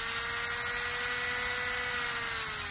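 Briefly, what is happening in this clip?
WEN 2305 corded rotary tool running with no bit fitted, its motor whining.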